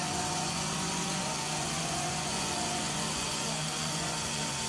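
Gas chainsaw engine running at a steady speed.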